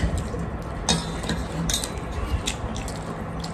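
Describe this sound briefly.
Metal spoons clinking against ceramic bowls and steel plates as people eat, in scattered, irregular clinks.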